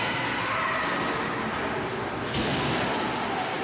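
A single thud against the ice rink's boards and glass about two and a half seconds in, from a puck or player striking them, over steady arena crowd noise with scattered voices.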